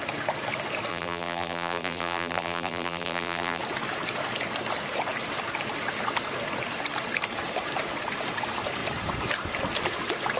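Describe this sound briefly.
Swirling water of a whirlpool, a steady rushing, gurgling noise with scattered small clicks and splashes throughout.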